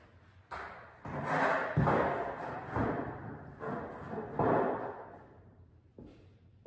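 Curved sheet-metal outer panel of a wax melter clanging and rattling as it is handled and set down, a series of loud metallic knocks with ringing tails; the last loud knock comes about four and a half seconds in, then only light handling noise.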